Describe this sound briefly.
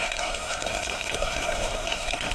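Underwater ambience picked up by an action camera in its waterproof case: a steady hum with a constant crackle of faint clicks, and a few low sweeping sounds now and then.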